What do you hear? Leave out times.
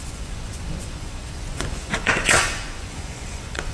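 Light ticks and clicks of a paintbrush being handled at an easel.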